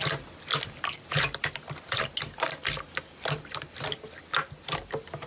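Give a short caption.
Glossy green slime being pressed and kneaded by hand: wet squelches and small air-pocket pops.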